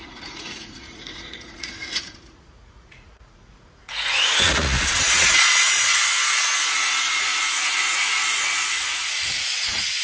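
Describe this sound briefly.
Angle grinder cutting through a steel knife blank clamped in a vise. It comes in two long runs with a short break between.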